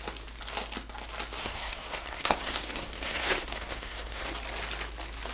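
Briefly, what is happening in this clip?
Clear plastic wrap and small plastic bags of diamond painting drills crinkling and crackling as a wrapped bundle is pulled open by hand, with sharp crackles throughout.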